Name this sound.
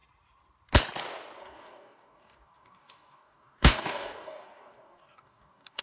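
shotgun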